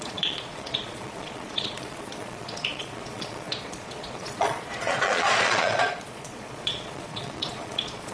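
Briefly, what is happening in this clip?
Mung-bean and carrot batter fritters frying in hot oil in a steel wok: a steady sizzle with scattered crackles and pops.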